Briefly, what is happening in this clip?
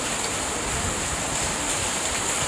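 Heavy downpour: steady hiss of rain on flooded ground.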